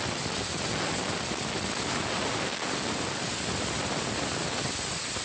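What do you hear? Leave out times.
CNC plasma cutter cutting aluminium sheet.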